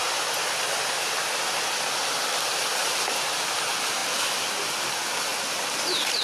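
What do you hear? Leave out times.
Steady rushing hiss of outdoor background noise.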